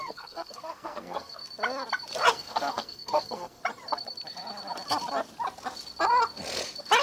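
A backyard poultry flock of Índio Gigante chickens with a turkey and geese calling: many short clucks and squawks rising and falling in quick succession. A loud, rough crackling rush of noise comes in near the end.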